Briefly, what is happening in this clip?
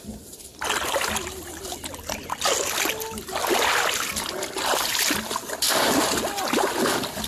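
A person wading through shallow river water.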